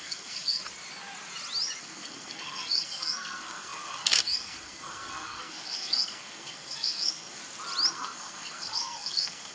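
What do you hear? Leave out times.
Background birdsong: many short, high chirps and quick upward notes from several small birds.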